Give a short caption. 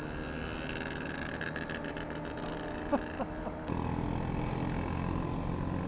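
Motorcycle engine running at road speed with rushing wind, its pitch shifting as the revs change.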